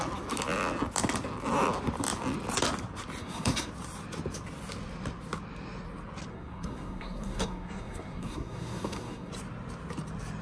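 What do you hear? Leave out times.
A cardboard box being opened and handled by hand: scraping, rustling and sharp clicks of cardboard flaps and packing.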